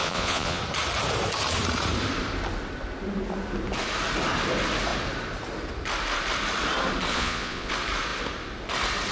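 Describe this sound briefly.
Scattered thuds and knocks of hex dumbbells being handled and lifted in a large, bare gym room, with voices.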